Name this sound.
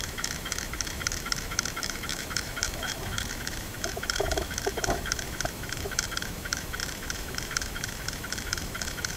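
ticking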